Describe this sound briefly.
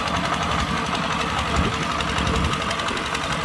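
A Kubota tractor's diesel engine running steadily under load while plowing.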